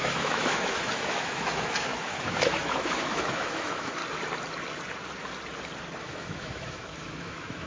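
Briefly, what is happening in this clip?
Lada Niva's engine running as the car drives through swamp water and mud.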